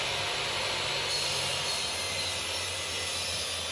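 Portable jobsite table saw running and cutting a board, with a Makita dust extractor hosed to it running alongside: a steady, loud machine noise with a low motor hum underneath.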